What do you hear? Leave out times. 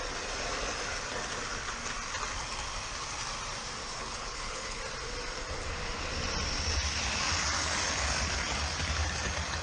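Vintage Märklin HO model train running on metal track.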